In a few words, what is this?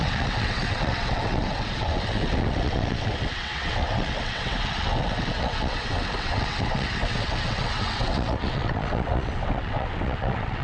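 wind noise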